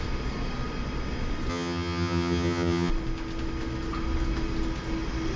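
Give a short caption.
IMC Hess Lightram 19 DC trolleybus driving through town, heard from inside the cab: a steady electric hum over road rumble, with a few sharp clicks and knocks.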